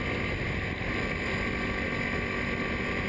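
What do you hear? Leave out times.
Ducati Monster S4RS's Testastretta V-twin with a Termignoni exhaust running under load through a series of bends.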